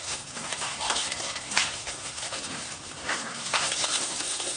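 Cavalier King Charles Spaniel puppies at rough play: short puppy whines and growls over knocks and scuffling as they tug at a plastic stacking toy on a sawdust floor.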